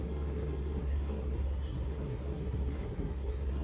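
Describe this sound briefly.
Inside a Washington Metrorail Silver Line train car running between stations.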